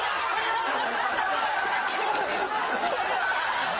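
Many voices laughing and chattering at once, like a studio audience or panel reacting.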